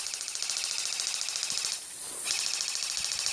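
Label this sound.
airsoft gun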